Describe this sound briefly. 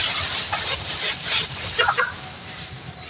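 Bantam chickens pecking feed off a concrete floor, their beaks making many quick, irregular taps, with short clucks now and then.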